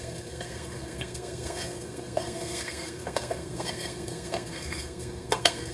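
Metal spoon stirring hot butter sauce in a stainless steel saucepan, scraping and giving scattered clinks against the pan, a few sharper ones around five and a half seconds in, over a faint sizzle.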